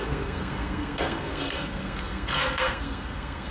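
Several separate metal clicks and clinks as a steel drill chuck's arbor is pushed into a magnetic drill's spindle and a hex key is fitted to the set screw that locks it.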